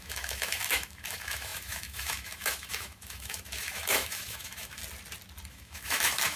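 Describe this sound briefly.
Plastic bubble-wrap packaging crinkling and rustling as a parcel is unwrapped by hand.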